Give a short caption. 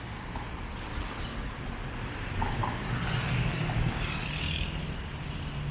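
Road traffic passing nearby.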